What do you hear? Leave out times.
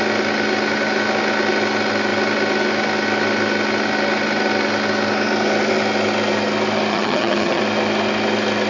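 Electric motor of a woodworking machine running steadily: a constant hum with several fixed tones, without distinct cutting strokes.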